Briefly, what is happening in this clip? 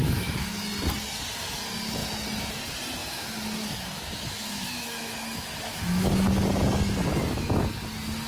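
Concrete pump's engine running steadily.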